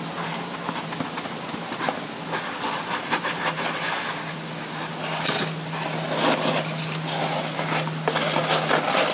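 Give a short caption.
Fingers handling a new Converse Chuck Taylor All Star II low-top canvas sneaker in its cardboard box: faint rustles and small taps.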